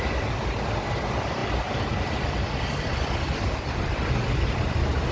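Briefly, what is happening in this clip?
Steady airport jet noise: a low rumble and hiss.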